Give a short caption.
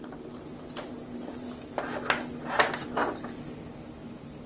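Soldering iron tip scraping and clicking lightly against a small circuit board and its wire ends while solder joints are melted to free the wires: a few scattered clicks over a faint steady hum.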